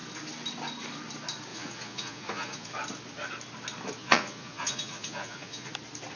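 A beagle making small whimpering sounds while moving about, with irregular light clicks and taps and one sharper click about four seconds in.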